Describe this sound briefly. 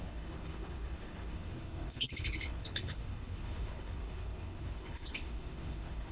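A flock of lovebirds, blue masked and Fischer's, giving short shrill chirps in scattered bursts.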